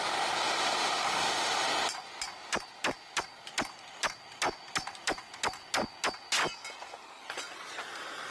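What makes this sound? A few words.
propane torch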